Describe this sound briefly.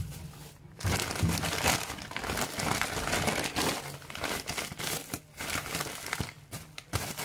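Bubble wrap and plastic packaging crinkling and crackling as hands unwrap a parcel, in irregular spurts with a few short pauses.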